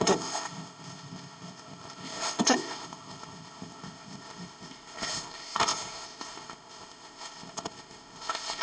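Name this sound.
knock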